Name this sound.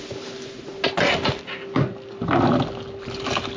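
kitchen items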